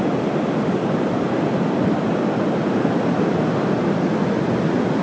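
Steady hiss of ocean surf washing on the beach. Wind buffeting the microphone comes back near the end.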